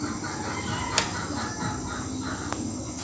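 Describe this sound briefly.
Outdoor rural background ambience.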